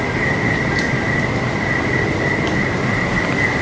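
Insects trilling steadily at one high pitch, with a few faint ticks.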